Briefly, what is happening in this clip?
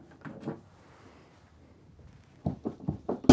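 Screwdriver undoing screws from the plastic body shell of a Sinclair C5.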